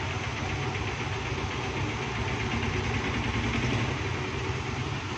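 Steady background noise: a low hum under an even hiss, swelling slightly about three and a half seconds in.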